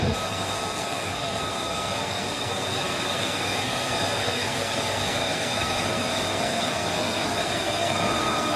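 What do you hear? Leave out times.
F-35B's Pratt & Whitney F135 jet engine idling.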